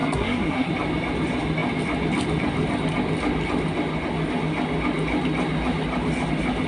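Steady mechanical hum with a few faint clicks.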